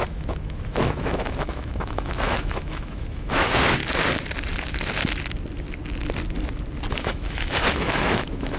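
Handling noise: clothing fabric rustling and rubbing against the camera's microphone in uneven scrapes, loudest about three and a half seconds in and again about seven and a half seconds in.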